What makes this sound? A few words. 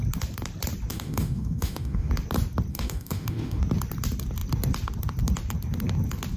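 crackling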